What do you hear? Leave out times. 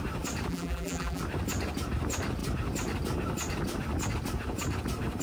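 GWR 4575-class Prairie tank 5552, a two-cylinder 2-6-2T steam locomotive, working its train along the line with a steady, even exhaust beat and the running noise of the train. Wind blows across the microphone.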